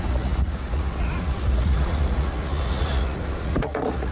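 Wind buffeting the microphone: a steady, loud low rumble. A brief, sharper sound cuts through about four seconds in.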